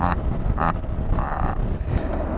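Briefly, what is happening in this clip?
Motorcycle riding at road speed: a steady engine drone under heavy wind noise on the microphone.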